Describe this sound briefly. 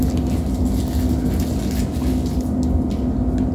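Steady low mechanical drone with a constant hum, like a running vehicle's engine heard from inside.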